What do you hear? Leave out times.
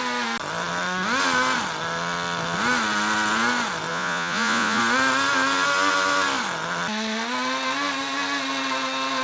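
Husqvarna two-stroke chainsaw ripping lengthwise along a log, the engine running near full throttle. Its pitch sags and recovers again and again as the chain bites into the wood and is eased off.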